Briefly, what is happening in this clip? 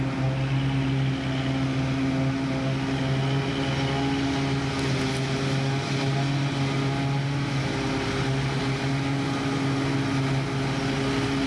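Claas Jaguar self-propelled forage harvester chopping grass and blowing it into a trailer, running together with a Fendt tractor pulling the trailer alongside: a steady, loud, deep engine drone with several held tones over a machine rush.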